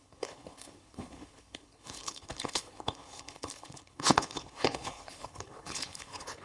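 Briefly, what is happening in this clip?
Cardboard laptop box being handled and opened by hand.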